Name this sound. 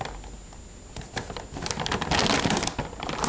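rustling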